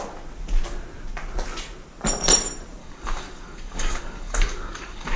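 Footsteps crunching and scuffing on a gritty cellar floor, with a brief high clink or squeak about two seconds in.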